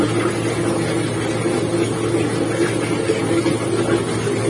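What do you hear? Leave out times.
A steady mechanical hum from a small motor or fan runs under faint rustling of wet laundry being handled.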